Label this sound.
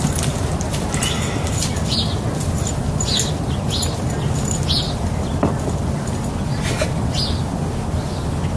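bird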